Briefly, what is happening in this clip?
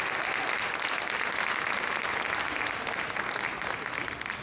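Theatre audience applauding.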